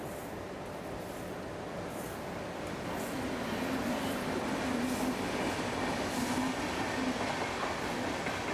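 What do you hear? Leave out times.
Indian Railways WAP-7 electric locomotive passing close by with its train: wheels clattering over the rails with scattered clicks.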